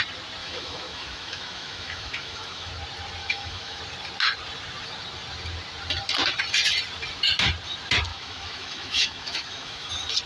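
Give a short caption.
Plastic folding laundry basket handled by hand: irregular sharp plastic clicks, taps and knocks from its rim and mesh sides, in two busy spells with a quieter stretch between.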